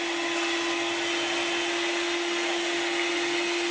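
Electric hand mixer running steadily at one speed, its beaters whipping a white cream mixture in a bowl: a constant motor whine at one pitch over a whirring hiss.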